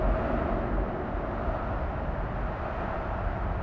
berlin, bundesplatz: unter autobahnbrücke - the city, the country & me: under motorway bridge
strange and unfriendly place: unlighted parking under motorway bridge
the city, the country & me: april 10, 2013